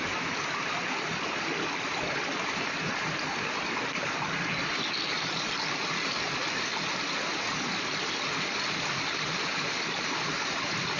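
Shallow creek running over rock slabs: a steady, even rush of flowing water.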